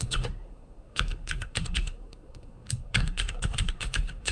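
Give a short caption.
Computer keyboard typing.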